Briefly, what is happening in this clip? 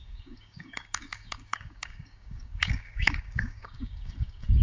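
Hoofbeats of a young bay horse moving loose at a trot and canter on a sand arena: dull thuds mixed with scattered sharp clicks.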